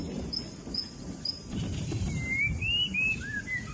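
Birds calling: a short high chirp repeated about twice a second, then a run of whistled notes that rise and fall near the end, over a low rumble.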